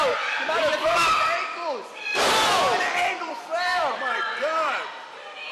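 A wrestler's body slamming onto the ring's canvas mat, one heavy slam about two and a half seconds in, amid a small crowd's shouts and yells.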